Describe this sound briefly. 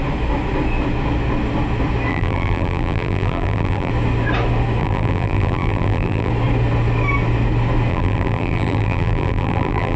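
Passenger train running along the line, heard from inside the carriage: a steady rumble of wheels on rail with a constant low hum.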